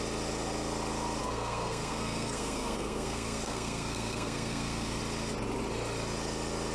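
Small gas engine of a 22-ton log splitter running steadily, driving the hydraulic pump while the rebuilt cylinder pushes the wedge through a log. The engine note wavers twice, between about one and a half and two and a half seconds in and again about five and a half seconds in.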